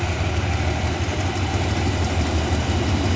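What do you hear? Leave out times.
HID-class diesel-electric locomotive pulling a passenger train away from the station.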